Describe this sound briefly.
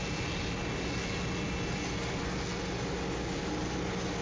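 Boeing 737-800's CFM56 jet engines running as the airliner rolls down the runway, a steady rumble and hiss heard from a distance.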